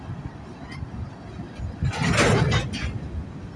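Slow-moving freight train rolling past: a low rumble of wheels on rail, rising to a louder, noisier stretch about one and a half seconds in before easing off again.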